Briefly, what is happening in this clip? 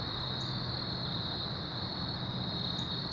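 Steady, high-pitched chorus of insects, one unbroken drone that does not let up.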